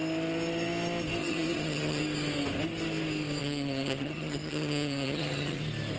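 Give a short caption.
Ginetta G50 race car's V6 engine heard from onboard at racing speed, revving up through the gears and falling back on braking.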